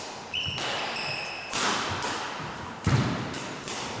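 Badminton singles rally: racket strikes on the shuttlecock, footfalls on the wooden court and brief high-pitched shoe squeaks, in an echoing hall. The loudest hit comes a little over two and a half seconds in.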